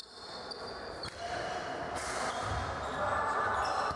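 Volleyball rally in a sports hall: a few sharp hits of the ball, short high squeaks from the court, and a background of crowd voices in the echoing hall.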